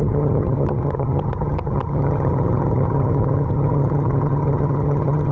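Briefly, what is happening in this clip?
Chevy Camaro SS 6.2-litre V8 running through a Hooker Blackheart axle-back exhaust with no mufflers, on and off the throttle while being driven.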